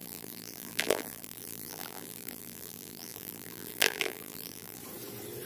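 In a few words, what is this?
plastic toy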